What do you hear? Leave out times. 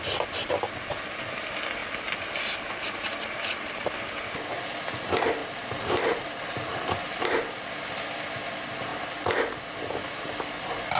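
Kitchen work: scattered knocks and clinks of utensils and dishes.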